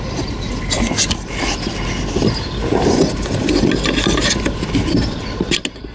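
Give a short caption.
Hands handling a plastic multi-pin wiring connector, making small irregular clicks, taps and rattles.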